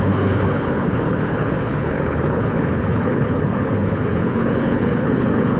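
Honda Click 125 scooter underway in traffic: a steady rush of wind on the microphone and road noise, with the scooter's single-cylinder engine humming underneath.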